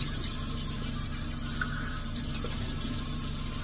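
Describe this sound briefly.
Bathroom tap running steadily into a sink while a face is rinsed by hand, with occasional small splashes.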